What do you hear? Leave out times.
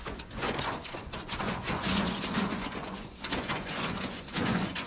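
Continuous rustling and crunching of dry brush and debris, with irregular scrapes and knocks, as ground cover is pulled and moved by hand.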